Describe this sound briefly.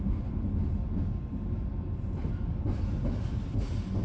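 Cabin interior of a Class 465 Networker electric multiple unit under way: a steady low rumble of wheels on rail.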